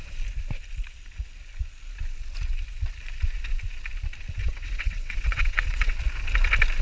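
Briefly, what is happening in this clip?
Wind buffeting the microphone of an action camera on a mountain bike riding fast downhill, with a low rumble under the tyre and drivetrain noise from the trail. Scattered knocks and rattles come as the bike hits bumps.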